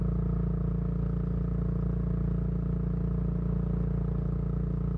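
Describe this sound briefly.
Yamaha SR400 single-cylinder four-stroke engine running through a Goods Tapered Corn slip-on muffler, heard on the move with a steady exhaust note.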